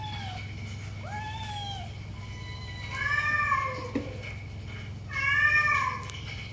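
Young kittens mewing: four high, thin mews that rise and then fall in pitch, the last two louder and longer. A steady low hum runs underneath.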